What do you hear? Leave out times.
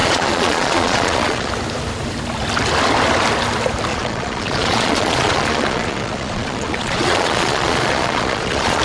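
Ocean waves washing ashore.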